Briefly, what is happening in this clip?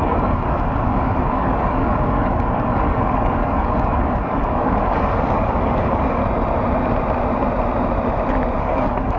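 Steady rush of wind and road noise on a handlebar-mounted action camera during a fast bicycle descent.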